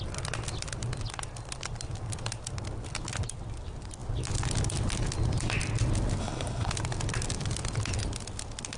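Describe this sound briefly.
Split-log bonfire burning, crackling with irregular sharp pops and snaps over a low, uneven rumble.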